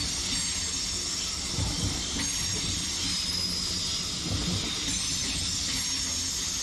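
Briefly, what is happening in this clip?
A train approaching and running past close by, its wheels squealing with high whines over a steady rumble and a repeated clatter of wheels over the rail joints.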